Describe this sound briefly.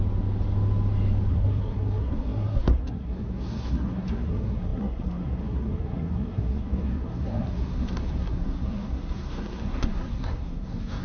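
Car engine and road noise heard from inside the cabin while driving, a steady low rumble.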